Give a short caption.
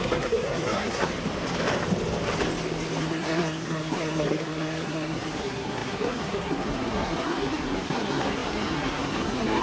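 Rough surf and waves washing at an inlet, with wind buffeting the microphone.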